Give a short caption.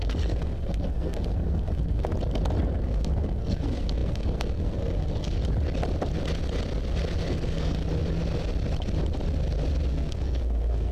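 Jeep CJ7 engine running steadily as the Jeep drives over a rough dirt trail, under a heavy, constant rumble of wind on the microphone, with scattered clicks and knocks from the jolting.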